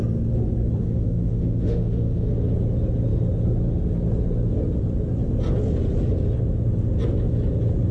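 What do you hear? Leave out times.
A loud, steady mechanical hum of several held low tones over a rumble, not changing in pitch, with a few faint clicks late on.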